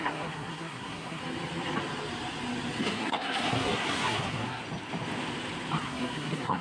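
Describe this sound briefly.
SANY SY225 hydraulic excavator's diesel engine running under load while its steel bucket digs into broken quarry rock, stones clattering and grinding against the bucket and each other.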